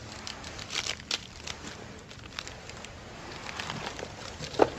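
Books being handled and reshelved: scattered light knocks and rustling, with a louder brushing rustle near the end.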